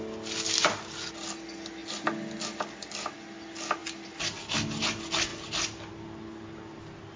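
A freshly sharpened chef's knife slicing an onion on a plastic cutting board: a string of short, sharp cuts. Then a few strokes of a carrot rubbed on a stainless steel hand grater.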